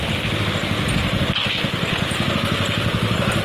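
A small engine running steadily nearby, a low rumble of fast, even pulses, with one short higher sound about one and a half seconds in.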